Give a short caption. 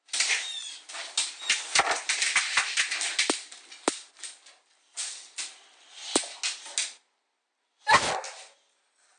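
Boxer-type dog barking in alarm at a Halloween witch figure: sharp barks in bunches.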